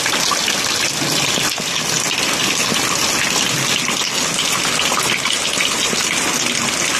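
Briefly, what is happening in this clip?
Small waterfall of thin streams and drips falling from a moss-covered rock face onto rocks below: a steady splashing rush, dotted with many small splashes.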